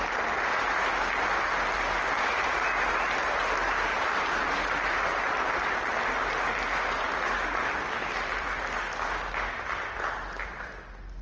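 Audience applauding, steady for most of the time and dying away over the last few seconds.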